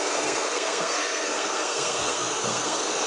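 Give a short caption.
Handheld hair dryer blowing steadily.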